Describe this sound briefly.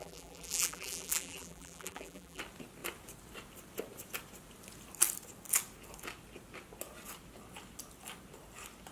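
Close-miked biting and chewing of a mouthful of loaded Dorito nachos.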